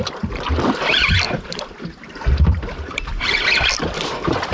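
Water lapping and slapping against a small boat's hull, a soft wash every couple of seconds with a few low bumps, the heaviest about halfway through.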